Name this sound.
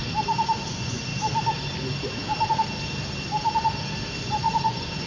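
animal call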